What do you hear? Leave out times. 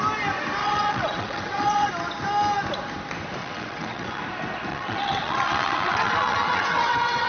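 Ultimate frisbee players calling and shouting to each other on an indoor court, with running steps and shoe squeaks on the wooden floor, echoing in a large sports hall.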